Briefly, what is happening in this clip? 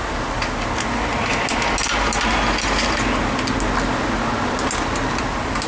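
Small metal clicks of a 4 mm hex key working a bolt that fixes a bicycle mudguard stay to the chainstay.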